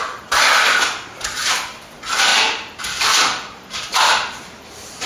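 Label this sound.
plastering trowel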